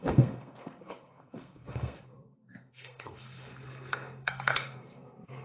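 A large cardboard graphics-card box being handled and turned over on cloth, with rustling and soft knocks. Near the end comes a quick cluster of sharp plastic clicks as a karambit knife is pulled out of its plastic sheath. A faint low hum sits underneath.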